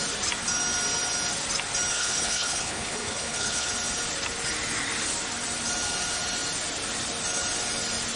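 CNC vertical milling machine cutting aluminium with a small end mill: a steady cutting hiss with a thin high whine that comes and goes.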